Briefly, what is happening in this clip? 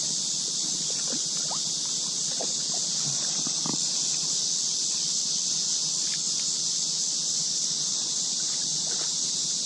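A steady, high-pitched drone of summer insects in the streamside trees, unbroken throughout, with a few faint clicks.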